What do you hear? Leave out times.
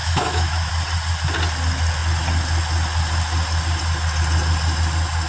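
JCB 3DX backhoe loader's diesel engine running steadily while the backhoe arm works the bucket.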